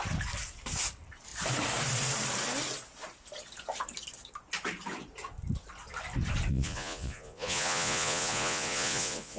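Water poured from a plastic caddy bin into a plastic bin, splashing in two pours of about a second and a half each, one near the start and one near the end, with low rumbles between them.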